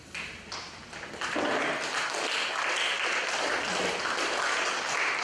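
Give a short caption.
Audience applauding.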